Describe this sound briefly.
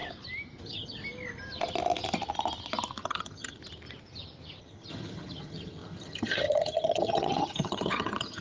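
Kitchen knife cutting through an onion onto a wooden cutting board.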